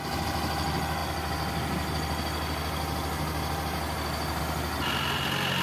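Combine harvester's diesel engine running steadily while its unloading auger pours wheat grain into a trolley. About five seconds in, a tractor's engine takes over, louder and at a different pitch.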